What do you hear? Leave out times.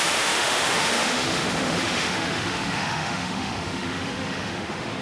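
Jet engines running at high power on an aircraft carrier's flight deck during catapult launches of F/A-18 Super Hornets: a steady rushing noise with wind buffeting the microphone.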